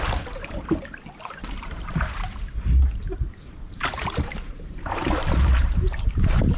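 Oars dipping and dripping as a small dinghy is rowed through calm water, with a few splashy strokes. A low thump about three seconds in.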